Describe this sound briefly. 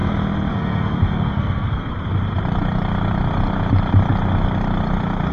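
Racing kart engine running hard, heard from on board.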